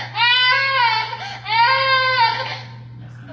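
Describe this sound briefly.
Infant crying in distress while a coin lodged in its throat is being removed.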